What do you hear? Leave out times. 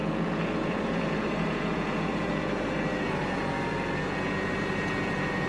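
Kubota L3940 tractor's diesel engine running steadily, with faint whining tones that drift up and down in pitch over it.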